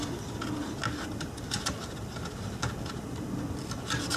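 Small scissors snipping cardstock: about five faint, short clicks spaced irregularly, cutting free a die-cut paper frame where the die did not cut all the way through.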